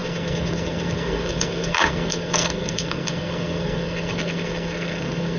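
Felt-tip sketch marker scratching on sketchbook paper in quick short strokes, as hair is being coloured in, with a cluster of several sharp, much louder clicks and taps about one and a half to two and a half seconds in.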